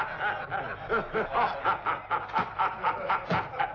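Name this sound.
laughter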